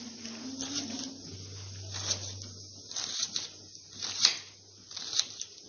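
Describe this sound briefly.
Kitchen knife chopping a red onion on a stone countertop: irregular crisp cuts through the onion layers.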